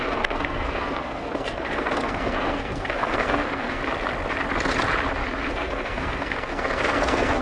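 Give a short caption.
Mountain bike descending loose, rocky singletrack: a steady rush of wind over the camera microphone, with the tyres crunching over gravel and rock and many short rattles and clicks from the bike.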